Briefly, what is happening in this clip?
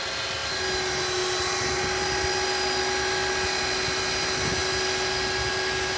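Scania R490 crane truck running with its loader crane working: a steady hydraulic whine over the engine.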